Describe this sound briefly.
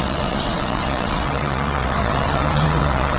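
Kato mobile crane's engine running steadily while its boom handles a shipping container.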